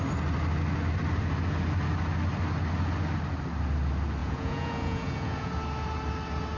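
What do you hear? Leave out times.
2005 Sullair 1350 x 350 portable air compressor's diesel engine running steadily with a deep hum.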